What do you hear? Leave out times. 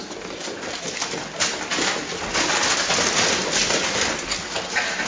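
Greater Swiss Mountain Dog puppies nursing: small squeaks and grunts from the pups, with many short clicks and the rustle of newspaper under their paws as they scramble at their mother's belly.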